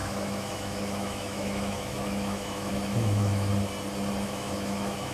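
LOGIK front-loading washing machine running, its motor giving a steady low hum. A louder, deeper hum cuts in for under a second about three seconds in.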